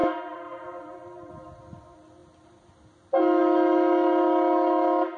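Hornblasters Outlaw train horn blowing a loud multi-tone chord: a blast cuts off under half a second in and its echo fades away over about three seconds, then a second blast of about two seconds cuts off and echoes again.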